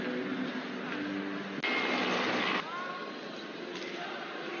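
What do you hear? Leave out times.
Indoor arena crowd noise with faint chatter during a break in a volleyball match.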